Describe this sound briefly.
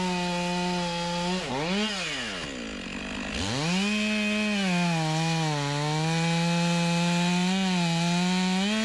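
Stihl 500i chainsaw, a fuel-injected two-stroke with a 36-inch bar, cutting through big oak wood at full throttle, its pitch sagging and recovering as the chain bites under load.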